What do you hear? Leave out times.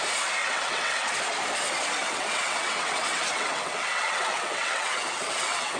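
Level-crossing warning bell dinging steadily.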